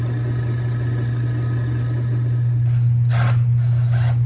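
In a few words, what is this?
drill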